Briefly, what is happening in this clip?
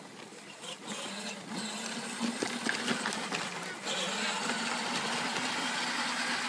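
Battery-powered kids' ride-on toy ATV driving over grass and dirt.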